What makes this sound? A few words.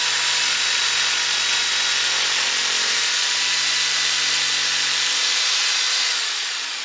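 jigsaw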